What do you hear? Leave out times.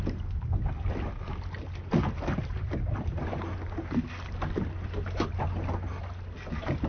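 Wind buffeting the microphone and water slapping against the hull of an open pirogue in a light swell, with scattered irregular knocks.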